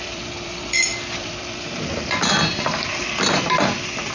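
A metal spoon clinks once against a metal pot about a second in, with a short ring. Then a wooden spatula stirs chicken pieces in the pot in three scraping strokes about a second apart.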